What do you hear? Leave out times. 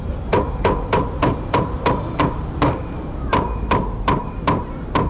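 Meat cleaver chopping roast dog meat on a chopping block.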